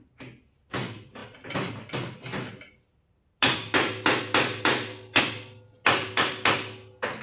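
Hammer blows on steel parts of a tube-frame buggy's front end, about three a second: a run of about seven, a short pause, then a louder run of about a dozen with a ringing tone carrying between the blows.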